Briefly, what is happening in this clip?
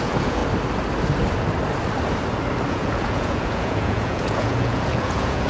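Wind on the microphone over lapping sea water.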